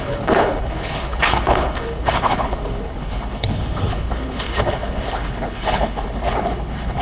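Someone writing notes by hand: short, scattered scratching strokes and taps, the loudest about a second and one and a half seconds in, then fainter ones.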